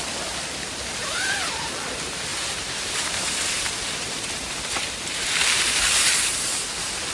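Steady hiss of rain falling on the tent and the surrounding forest, swelling into a louder rush for about a second and a half near the end.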